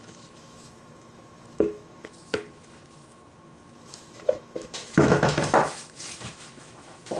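Silicone spatula tapping and scraping against a mixing bowl as the last of the soap batter is scraped into the mold: two sharp taps about one and a half and two seconds in, then a louder bout of scraping and clatter around five seconds in.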